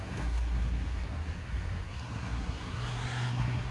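A car engine running at low speed: a low rumble, with a steadier hum setting in about three seconds in.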